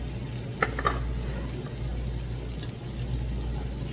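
Food sizzling faintly on a tabletop grill pan over a steady low hum, with two quick clinks of metal chopsticks on the pan about half a second in.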